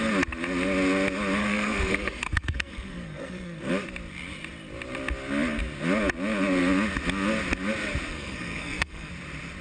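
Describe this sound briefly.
Dirt bike engine revving hard and dropping back again and again, its pitch climbing and falling with each burst of throttle, with wind rushing over the bike-mounted microphone and scattered knocks from the bumps.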